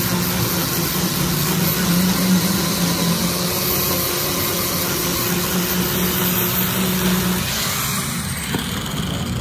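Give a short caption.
A steady hiss.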